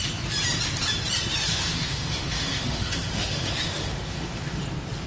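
Outdoor pond-side ambience: a run of short, high-pitched animal chirps or squeals, thick at first and thinning out after about three seconds, over a steady low rumble.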